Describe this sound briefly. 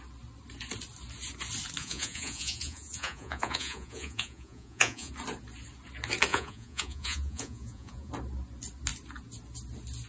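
Stickers being handled, peeled and pressed onto a journal cover: paper backing rustling, with scattered light clicks and taps of fingers at an irregular pace.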